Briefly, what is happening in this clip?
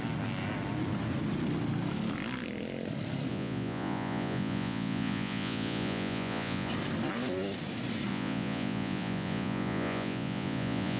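Sidecar motocross outfits' engines running hard, revving up and down through the whole stretch as the outfits race around the dirt track.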